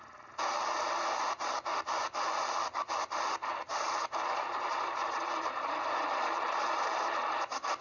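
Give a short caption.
Shortwave static from an XHDATA D808 portable receiver's speaker as it is tuned down through the 31-metre band, the hiss cutting out briefly many times over.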